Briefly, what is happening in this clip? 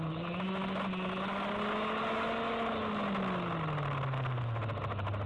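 Go-kart engine heard onboard at full race pace. Its pitch drops as it slows into corners and climbs again on the straights.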